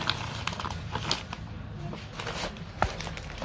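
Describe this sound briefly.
Cardboard box being opened by hand: the flaps rustle and scrape, with crinkling of the paper-wrapped packs inside and a scatter of short taps.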